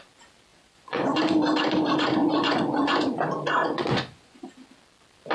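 Sewing machine stitching for about two seconds, a steady motor hum under rapid needle strokes, then stopping. A sharp click follows, and a few lighter clicks come near the end.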